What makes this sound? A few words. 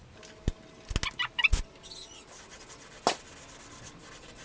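spray gun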